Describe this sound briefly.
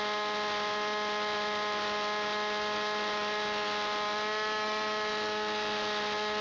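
Engine of an RC aerobatic model plane running steadily at high revs, heard from a camera mounted in its cockpit.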